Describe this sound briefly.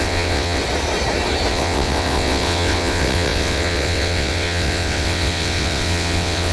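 Cars of a CN mixed freight train rolling past at speed: a steady rumble of steel wheels on the rails.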